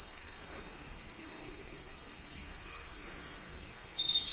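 A steady, high-pitched insect trill runs throughout. About four seconds in, a second, lower trill joins it. Faint snips of scissors cutting through cotton cloth sit underneath.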